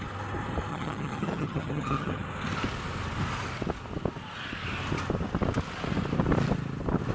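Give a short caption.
Motorcycle engine of a tricycle running on the move, heard from the sidecar with road and wind noise.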